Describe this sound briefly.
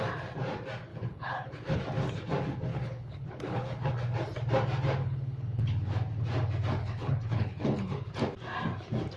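Close-miked hand-eating sounds: fingers mixing and squeezing rice with sambal and tearing fried chicken, alternating with chewing and lip smacks, as an irregular run of wet clicks and rubs.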